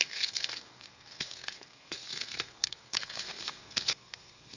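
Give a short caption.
Steak sizzling on a wire grill grate over campfire coals, with crackling and sharp clicks from the fire and the metal tongs.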